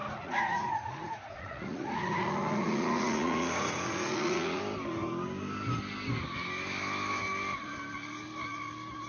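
Drift car's engine revving hard with its rear tyres spinning and screeching through a smoky drift. The engine pitch swoops up and down, then climbs steadily for a few seconds, and the sound eases off near the end as the car moves away.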